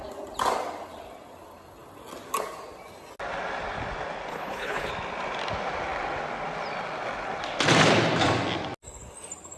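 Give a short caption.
Skateboard wheels rolling on a smooth concrete court, with sharp wooden clacks of the board popping and landing as tricks are tried, spread over a few short clips.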